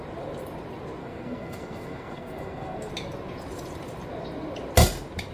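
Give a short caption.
Kitchen utensils and glassware knocking and clinking during lemon squeezing.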